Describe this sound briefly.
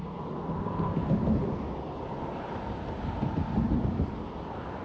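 A vehicle passing on a road.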